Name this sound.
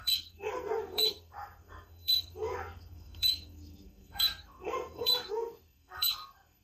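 alarm keypad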